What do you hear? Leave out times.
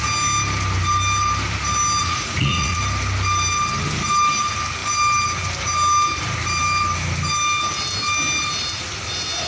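A Hino 500 diesel container tractor-trailer reversing: its reversing alarm beeps in an even, repeating pattern over the low running of the engine.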